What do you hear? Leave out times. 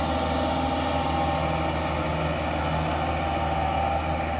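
Kubota tractor's diesel engine running steadily under load while it pulls a Celli rotary tiller through the soil.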